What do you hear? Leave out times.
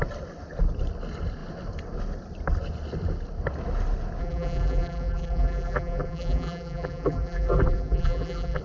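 Water sloshing and splashing around a sea kayak's hull as it is paddled, with irregular louder splashes.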